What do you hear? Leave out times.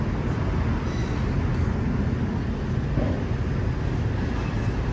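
Putty knife working wood filler into a speaker cabinet's chipped corner: a few light clicks and taps over a steady low outdoor rumble.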